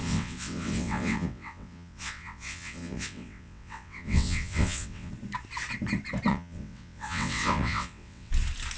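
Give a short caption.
Scattered taps and scrapes of claws and beaks on a hardwood floor, with a hen's short soft clucks now and then.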